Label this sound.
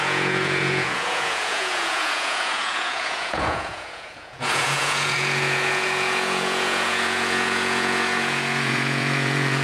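jigsaw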